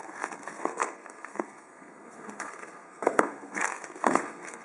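Plastic packaging crinkling and cardboard rustling as a coiled cable is handled and pulled out of a shipping box, in irregular bursts that get louder about three seconds in.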